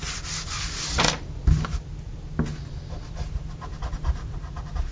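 Pencil lead scratching on paper in quick sketching strokes. The strokes are dense for about the first second, then give way to a few short, fainter strokes.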